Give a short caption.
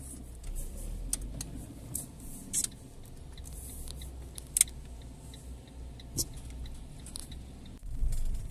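Car driving on wet roads, heard from inside the cabin: a low road rumble with scattered sharp clicks and rattles.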